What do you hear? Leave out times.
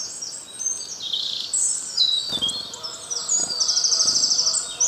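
Woodland songbirds singing and calling, many high chirps overlapping.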